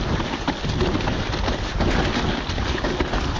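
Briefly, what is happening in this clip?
Electric mountain bike riding down a wet, rough trail. A steady rumble of wind on the camera microphone runs under a constant run of rattles and knocks from the bike over the ground.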